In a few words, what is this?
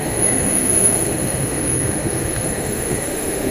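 machinery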